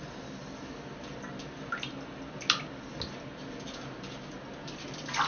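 Scattered drips and small splashes of water in a shallow bathtub: a few single drops about one and a half to two and a half seconds in and a small splash near the end, over a steady low hum.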